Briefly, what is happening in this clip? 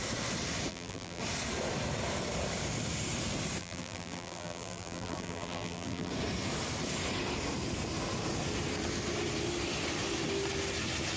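High-pressure washer jet blasting water onto a tipper truck's steel tailgate and rear chassis: a loud, steady hiss of spray.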